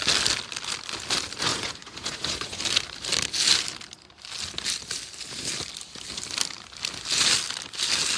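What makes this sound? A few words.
crumpling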